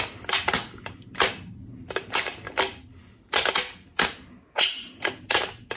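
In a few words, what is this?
gearbox shift mechanism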